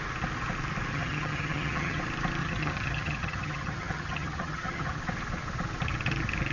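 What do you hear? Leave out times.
Kawasaki Brutus 140 two-stroke single running at low road speed under way, heard from the bike with road and wind noise.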